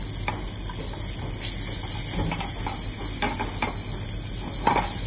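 Yellowtail steaks sizzling steadily in butter in a steel frying pan over a gas flame, with a few light knocks of a metal spoon against the pan.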